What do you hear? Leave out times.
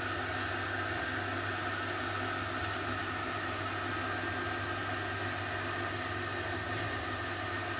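Steady background hiss with a constant low hum and a few fixed whining tones. It stays unchanged throughout.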